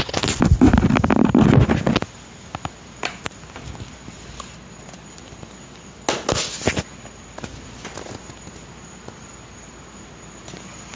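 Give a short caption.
Handling noise from a phone being moved over bedding: scattered clicks and knocks.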